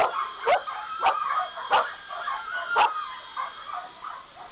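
Shelter dogs barking at the person in short sharp barks about every half second to a second, with whining between them; the barks thin out after about three seconds.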